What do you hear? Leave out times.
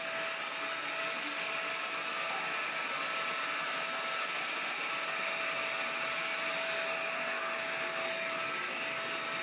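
Kent Vortex 15-litre wet-and-dry vacuum cleaner running steadily at full suction: a loud rush of air through the hose, with a steady whine from the motor.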